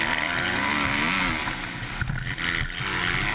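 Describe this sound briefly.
Motocross bike engine revving hard and easing off again and again as the rider accelerates, shifts and brakes around the track, heard from the rider's helmet camera with wind noise and jolts from the bumps.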